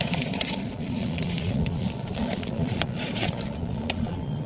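Hands pressing and smoothing a freshly glued paper sheet flat, the paper crackling and scraping in short irregular clicks, over a low steady hum.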